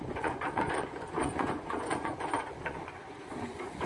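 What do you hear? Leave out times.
KATO crawler excavator's diesel engine running under load as it scoops and dumps wet mud, with frequent knocks and thuds from the bucket and the mud.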